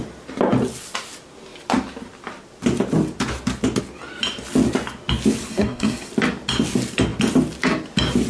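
Wooden rolling pin with handles rolling over dough on a wooden board, knocking and clattering. The knocks are sparse at first, then come quickly and rhythmically, about three to four a second, as the pin goes back and forth. The sound cuts off abruptly near the end.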